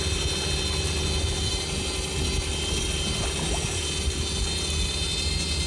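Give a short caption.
Fishing boat's engine idling: a steady low drone, with a faint steady high whine over it.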